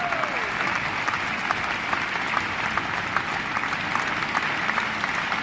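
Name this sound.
applause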